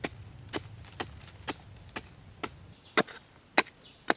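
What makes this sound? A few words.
spade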